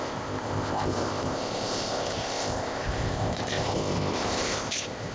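Sea waves breaking and washing against a rocky shore ledge, with wind buffeting the microphone; the wash swells twice. Two light clicks near the end.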